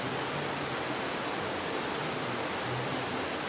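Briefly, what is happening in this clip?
Steady rain falling on a forest: an even, unbroken hiss.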